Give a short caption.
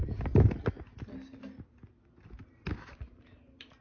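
Handling noise from a phone camera being picked up and set down in a new position.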